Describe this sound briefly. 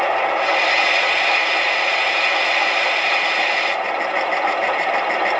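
Atlas O-scale GE 44-tonner model locomotive's onboard sound system playing a steady diesel idle while the model stands still.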